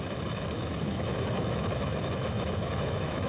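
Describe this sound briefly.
A steady rushing rumble that slowly grows louder.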